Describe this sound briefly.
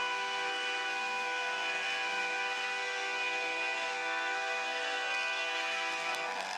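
Farmall 460 tractor engine under full load, pulling a weight-transfer sled.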